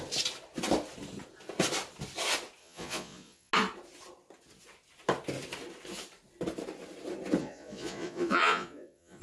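A dog barks several times, the loudest two barks coming close together near the end, over the scrape and rustle of cardboard boxes being handled and fitted together.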